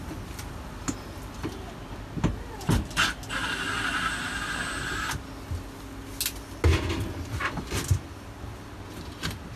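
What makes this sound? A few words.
cordless drill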